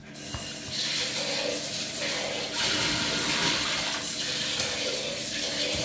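Water running steadily; it starts a moment in and stops sharply at the end.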